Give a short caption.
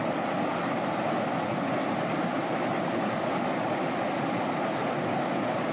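Whitewater rapids rushing over rocks below a small concrete dam: a steady, unbroken rush of fast water.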